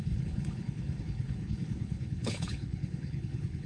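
Steady low rumble of an engine running nearby, with a single sharp click about two and a half seconds in.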